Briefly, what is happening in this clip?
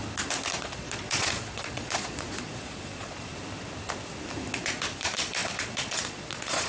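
Plastic clicking and clacking of a GuoJia Square-1 puzzle being twisted and flipped as it is scrambled: irregular runs of sharp clicks with short pauses between them.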